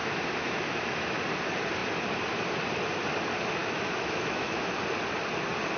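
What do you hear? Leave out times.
Yarra River rapids rushing over rocks: a steady, even roar of white water that does not change.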